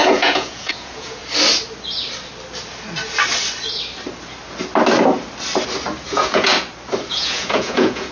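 A wooden linkage arm being handled and fitted onto the pivot pins of a folding wooden shelf: a run of irregular wooden knocks, clicks and short scrapes, with a sharp click about half a second in.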